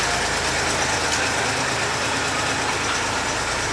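Small vintage tractor engine running steadily as the tractor drives off.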